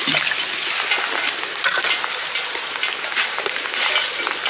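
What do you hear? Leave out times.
Sprite poured from a plastic bottle into a hot wok of chicken drumsticks, the soda fizzing and sizzling as it meets the pan, settling into a steady crackle of small pops as the liquid heats.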